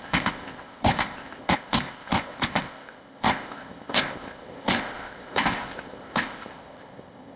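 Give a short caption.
A 60-shot Roman candle.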